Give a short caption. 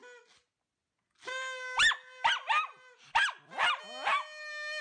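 Small white long-haired dog howling along ('singing'): a string of long howls, many sliding down in pitch, mixed with yips and short barks.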